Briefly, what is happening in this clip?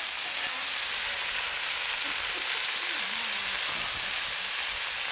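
Meat sizzling steadily on a hot heavy metal barbecue plate over a wood fire: rump steak, beef rissoles, sausages and prawn and chicken skewers frying together.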